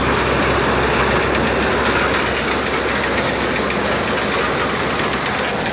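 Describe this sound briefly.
Engine-driven corn sheller running steadily: a small engine's steady drone under a dense rushing noise from the shelling machine.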